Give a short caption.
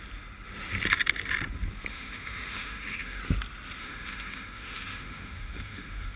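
Wind rushing over the camera microphone under an open parachute canopy.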